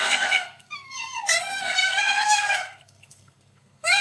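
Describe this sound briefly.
A young otter's loud, high-pitched squealing calls, several in a row with short gaps, many of them sliding down in pitch, as it begs for food from a hand.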